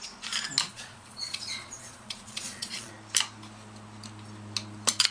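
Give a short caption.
Metal tools clicking and clinking against the clutch parts of a motorcycle engine being taken apart, in irregular sharp strikes.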